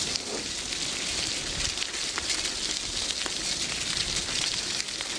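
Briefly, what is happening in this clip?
Steady crackling and crunching of loose gravel on an unpaved road base.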